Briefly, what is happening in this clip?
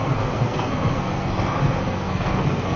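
Box truck cruising at highway speed, heard from inside the cab: a steady drone of engine and tyre noise on a wet road.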